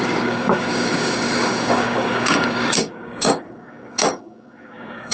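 Hammer tapping a center punch into an aluminium wire-rope ferrule to crimp it onto the cable: five sharp, light taps at uneven spacing, after a fainter tap near the start.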